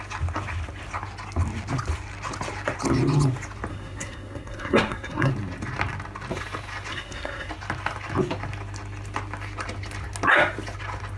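Miniature schnauzer panting and moving about, with many small scratchy clicks. Two short, loud sounds from the dog come near the end, under two seconds apart.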